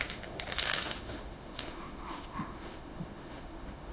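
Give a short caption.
Crisp lettuce leaf wrapped around grilled pork belly crinkling as it is handled.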